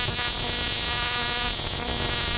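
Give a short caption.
Spark plug arcing continuously, powered by a 400,000-volt high-voltage generator: a loud, steady electrical buzz.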